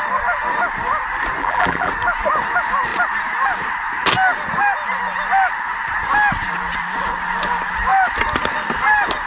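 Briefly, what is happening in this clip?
A large flock of geese calling without a break, a dense chorus of many overlapping honks.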